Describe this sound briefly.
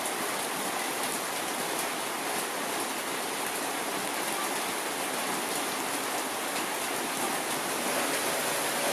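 Heavy rain pouring down steadily: a loud, even hiss with scattered drop hits through it.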